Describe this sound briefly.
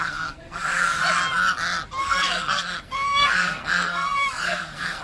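A small flock of white domestic geese honking over and over.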